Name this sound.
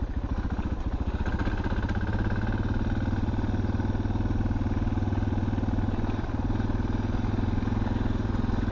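motorcycle engine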